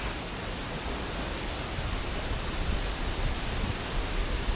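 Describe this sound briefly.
Thompson Falls, a high waterfall, plunging into its pool: a loud, steady rush of falling water with an uneven low rumble underneath.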